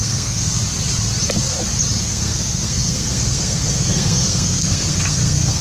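Steady outdoor background noise: a low rumble under a constant high hiss, with a few faint clicks about one and a half seconds in and near the end.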